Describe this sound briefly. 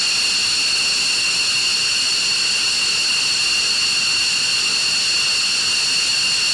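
F-15C Eagle's F100 turbofan spooling up during engine start.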